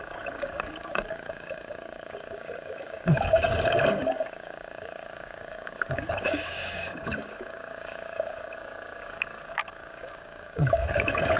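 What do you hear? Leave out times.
A diver's breathing regulator heard underwater, breathing slowly.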